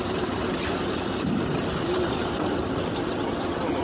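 Tractor engine running steadily, with a few brief clicks over it.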